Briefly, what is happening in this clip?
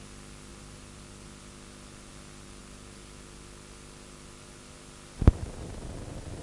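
Steady electrical mains hum and hiss of a dead-air TV broadcast feed.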